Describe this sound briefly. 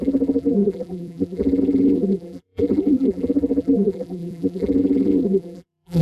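Animal growling.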